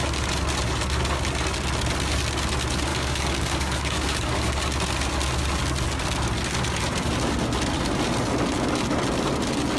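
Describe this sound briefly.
Heavy rain pouring down, heard in three stretches that switch abruptly from one to the next. The first is quieter, with scattered ticks of drops, and the last is the loudest.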